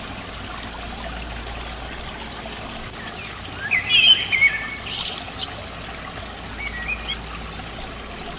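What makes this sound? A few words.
birds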